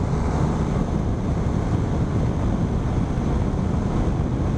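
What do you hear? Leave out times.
Motorcycle riding at steady cruising speed: wind rushing over the camera's microphone mixed with the bike's running engine, an even, unbroken noise.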